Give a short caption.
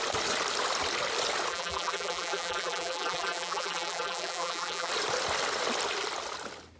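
Small woodland stream running and splashing over a little cascade of sticks and leaf litter: a steady hiss of moving water.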